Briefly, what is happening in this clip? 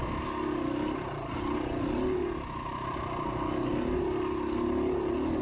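2017 KTM 250 EXC-F dirt bike's four-stroke single-cylinder engine being ridden along a dirt trail, on and off the throttle.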